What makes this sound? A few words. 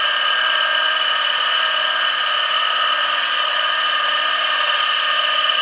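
wood lathe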